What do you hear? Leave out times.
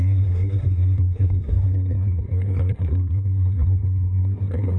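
Loud, steady low rumble of a bicycle riding on wet pavement, picked up through a seat-post-mounted GoPro Hero 2: road vibration and wind noise, with no breaks or sudden events.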